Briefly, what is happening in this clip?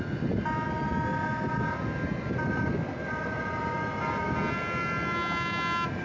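San Diego Trolley light-rail trains passing at a station.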